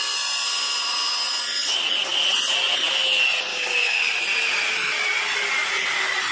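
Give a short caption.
Table saw running with a high whine as a small wooden part is cut on a crosscut sled.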